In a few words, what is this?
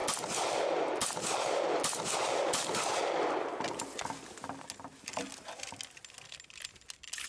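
pistol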